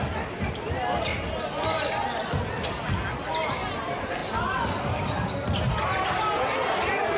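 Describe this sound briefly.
A basketball being dribbled on a hardwood gym floor, with scattered knocks from the ball.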